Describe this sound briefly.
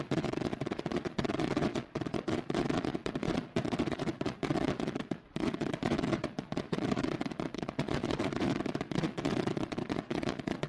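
Daytime aerial fireworks.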